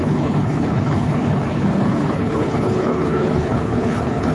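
Steady low rumble of an aquarium hall's background noise, with faint voices mixed in.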